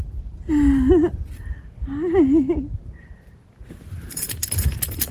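Two short, high, wavering vocal sounds, then, from about four seconds in, a quick clatter of clicks and rattles as an inflatable paddleboard with a strapped-on seat is lifted upright and its fittings knock together.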